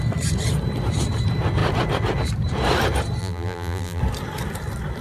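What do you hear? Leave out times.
Tamiya CC-01 RC crawler's electric motor and gearbox running as its tyres grind and scrape over loose rocks, with scattered small clicks and crunches of stone.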